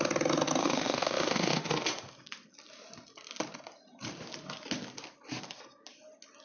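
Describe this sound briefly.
A box cutter slits the packing tape on a cardboard shipping box, and the box is torn open by hand, with cardboard and packaging crinkling and rustling and many small clicks and scrapes.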